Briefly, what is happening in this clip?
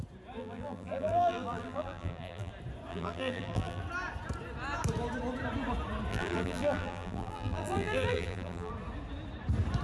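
A football being kicked on an artificial-grass five-a-side pitch, heard as sharp thuds several times.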